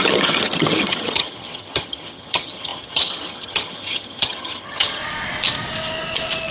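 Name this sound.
pouring water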